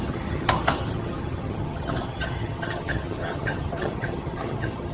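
Large tailor's shears cutting through a double layer of cloth, the blades closing in a quick, even run of snips about four a second.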